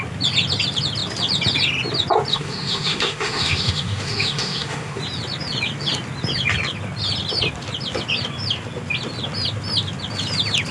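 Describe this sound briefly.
A group of young ducklings peeping without pause: a faint, fast chatter of short, high, downward-slurred peeps.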